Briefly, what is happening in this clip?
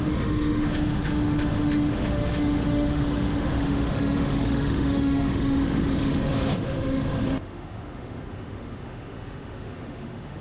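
Boeing B-29 Superfortress's four Wright R-3350 radial engines and propellers running at low power as the bomber rolls out on the runway after landing. The sound is heard alternately from outside the aircraft and from inside the cabin.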